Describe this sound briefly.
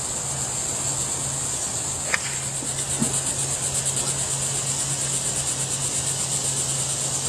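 Steady high-pitched chorus of insects in the trees.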